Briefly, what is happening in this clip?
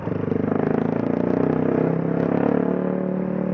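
Motorcycle engine heard from the rider's seat while riding in traffic, its pitch climbing as it accelerates and stepping down at gear changes.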